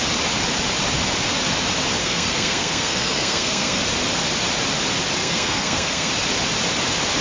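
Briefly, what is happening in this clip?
Wide curtain waterfall's steady rush of falling water, an even hiss that is brightest in the high end.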